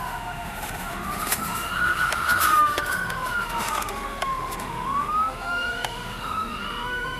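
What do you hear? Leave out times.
Emergency vehicle sirens heard from inside a car: several rising-and-falling sweeps overlap one another, and a long tone slowly falls in pitch throughout.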